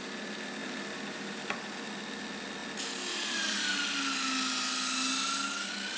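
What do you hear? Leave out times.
Bench-mounted power sanding disc grinding the rounded end of a Tasmanian oak board. The motor whine sags in pitch each time the wood is pressed in and recovers as it eases off, under the rasp of abrasive on hardwood.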